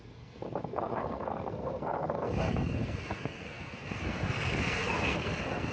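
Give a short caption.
Wind buffeting the microphone over river water, the sound changing abruptly several times.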